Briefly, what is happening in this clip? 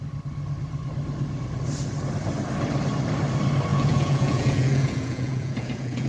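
Indonesian KAI passenger train passing close by.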